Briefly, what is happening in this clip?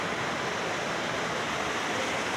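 Waterfall and rushing mountain-stream water pouring into a rocky pool: a steady, unbroken rush of water.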